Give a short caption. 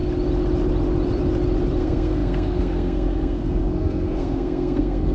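Fishing boat's engine running steadily, a constant droning hum.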